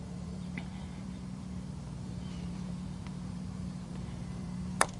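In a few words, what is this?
golf putt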